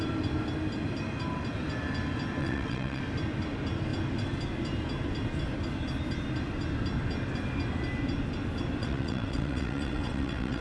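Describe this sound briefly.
N scale model train running steadily on its track: a continuous rolling rattle and whir from the long string of small ore cars' wheels and the locomotives' motors, with no change in pace.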